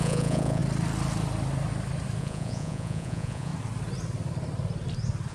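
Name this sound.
vehicle engine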